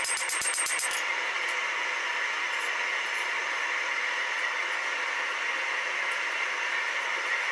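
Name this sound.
hammer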